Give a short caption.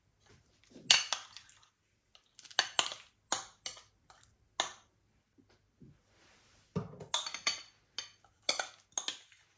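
A metal spoon and fork clinking and scraping against ceramic bowls in irregular bursts while creamy dressing is scooped onto pasta and the salad is mixed.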